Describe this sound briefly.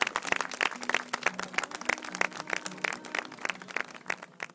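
Wedding guests applauding, many hands clapping at once.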